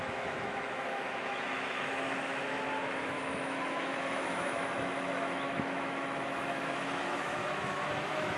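Diesel engine of a mobile crane running steadily as it lifts a tower-crane jib section. Its note shifts slightly near the end.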